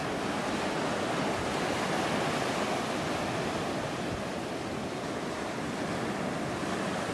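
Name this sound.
ocean surf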